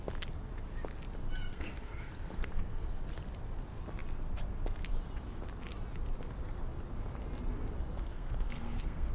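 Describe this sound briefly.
Open-air park ambience.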